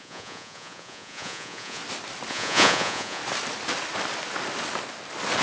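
Nylon tent fabric rustling and swishing as it is handled and shaken out, over dry leaf litter. Two louder swishes come about two and a half seconds in and near the end.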